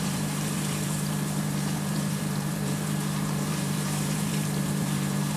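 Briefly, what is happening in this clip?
Aquarium filter pump running with a steady low hum, over a faint even hiss of moving water.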